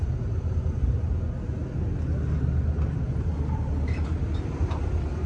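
Steady low rumble of the 1962 GMC's original 305 V6 idling, heard through its true dual exhaust with glass-pack mufflers. A few faint clicks come from the rear cargo door being handled about four to five seconds in.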